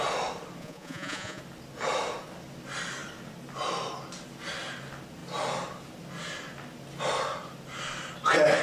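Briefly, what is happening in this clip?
A man breathing hard from exertion during a bodyweight exercise.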